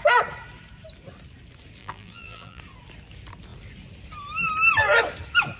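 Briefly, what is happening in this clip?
American pit bull terrier barking and yelping in quick runs of several calls each, with a few whines among them and short pauses between the runs.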